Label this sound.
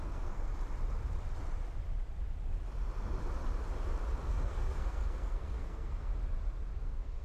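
ocean waves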